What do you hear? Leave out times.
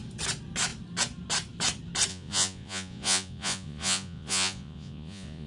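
Deli DL4260 utility knife's SK2 blade slicing thin strips off a sheet of paper.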